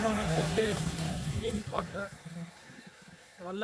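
A vehicle engine running steadily under a man's talking, the hum stopping about two seconds in.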